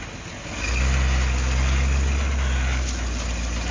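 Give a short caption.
Engine of a lifted Chevrolet rock-crawling pickup running low.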